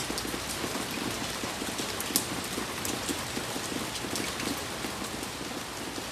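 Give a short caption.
Steady rain falling on a wooden deck and leafy foliage, with sharp close drips now and then.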